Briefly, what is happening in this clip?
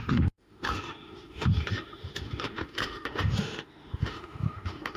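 Irregular footsteps and knocks of phone handling as someone walks over a stone path.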